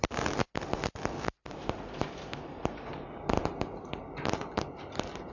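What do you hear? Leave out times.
Quick, irregular clicks and crackles of laptop keys and mouse being worked close to the microphone.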